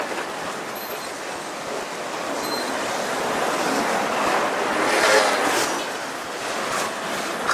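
City street noise: a steady wash of road traffic, swelling louder about four and a half seconds in.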